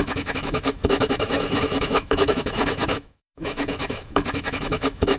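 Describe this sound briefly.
Marker pen drawing on paper, a steady scratching of the tip across the sheet.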